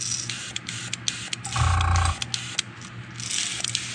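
Airbrush spitting short hisses of air and paint at low pressure, about 8 to 10 psi, to throw large splatter droplets, twice. Sharp ticks run between them, and a short hum sounds about two seconds in.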